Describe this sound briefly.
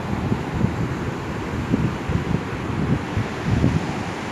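Ocean surf breaking and washing up a sandy beach, a steady rushing noise.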